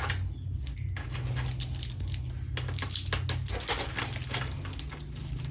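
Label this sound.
flaring tool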